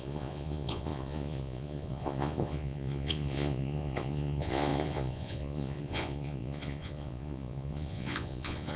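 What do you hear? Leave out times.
Irregular small metallic clicks and light knocks of a screwdriver and an aluminium heatsink being handled while a defective stereo amplifier IC is replaced, over a steady low hum.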